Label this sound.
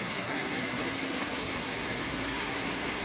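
diesel engine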